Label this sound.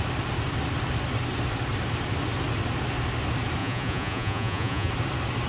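truck engine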